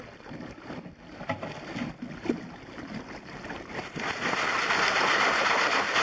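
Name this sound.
creek water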